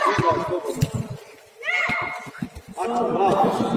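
Shouting voices of players and spectators at a youth indoor football match, with a quick run of short thuds in the first second or so from feet on the ball and turf. After a brief lull there is a rising shout, then many voices calling at once near the end.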